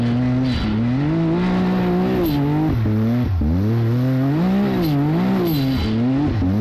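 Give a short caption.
Can-Am Maverick X3 side-by-side's turbocharged three-cylinder engine revving hard.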